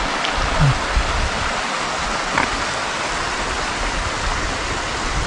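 Mountain stream running over rocks in a valley, a steady rush of water from a low winter flow, with a few soft low thumps.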